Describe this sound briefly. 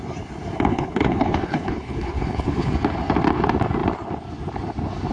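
Fireworks display: aerial shells bursting in quick clusters of sharp pops and bangs over a steady background noise.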